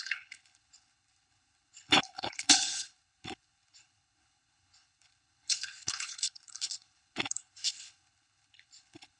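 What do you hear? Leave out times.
Soup being ladled from a pot into a plate with a metal ladle.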